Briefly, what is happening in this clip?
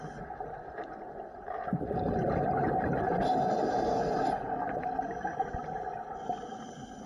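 Scuba diver's regulator underwater.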